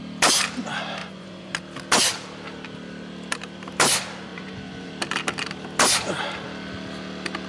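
Pneumatic coil nailer firing nails into wooden siding slabs: four sharp shots about two seconds apart, over a steady low hum.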